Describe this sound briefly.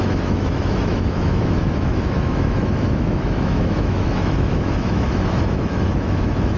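Honda Click scooter's single-cylinder engine running steadily while riding at road speed, its pitch shifting slightly with the throttle, with wind noise on the microphone.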